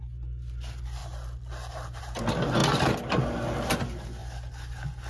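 Gyoza-making machine running with a low steady hum. From about two to three and a half seconds in there is a louder scraping clatter, ending in a sharp tick, as a gloved hand pushes the last of the filling down through its nearly empty hopper.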